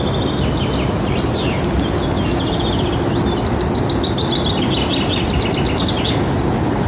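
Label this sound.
songbird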